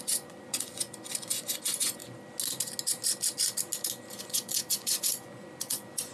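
Rapid, light metallic clicking of a small Allen key turning out the handguard screws of a Sage EBR rifle chassis, in quick runs with short pauses.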